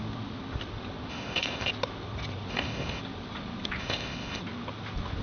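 Scattered light clicks and taps, the sharpest about one and a half seconds in, over a faint low steady hum.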